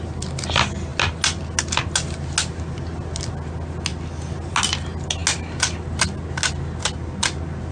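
A small plastic packet of powder being handled and tapped over a bowl, making sharp, irregular clicks in two runs with a pause of about two seconds between them.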